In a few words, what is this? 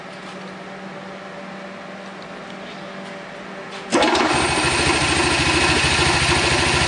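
vacuum pump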